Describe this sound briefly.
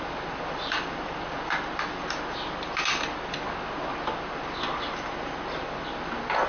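Plastic housing of a Nikon SB900 flash head clicking and creaking as its back cover is bent up and slid off by hand: scattered sharp clicks.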